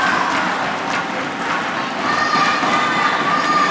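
Indoor badminton hall ambience between rallies: a steady crowd murmur with faint voices. About halfway, a steady high tone comes in.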